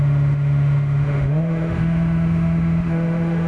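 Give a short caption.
BMW E90 M3's 4.0-litre S65 V8 through a Meisterschaft GT exhaust, heard from outside the moving car. The note sags.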